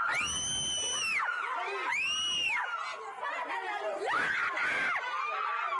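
Women screaming and shouting in a physical fight. Three long, high-pitched screams, each under about a second, rise over a constant din of overlapping shouting voices.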